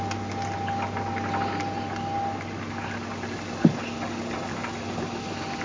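Budgerigars pecking and hulling seed from a hand, a busy stream of small dry clicks, over a steady low hum. A single low thump about four seconds in.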